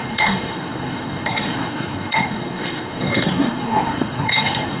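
Metal spoon clinking against a cut-glass bowl while stirring cut carrot and radish pieces coated in spices and oil: about six light clinks, each with a brief glassy ring.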